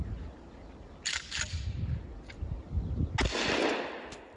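A 12-gauge pump shotgun loaded with number 4 buckshot. Two quick sharp clacks as the pump is worked, then about two seconds later a single loud blast whose echo dies away over about a second.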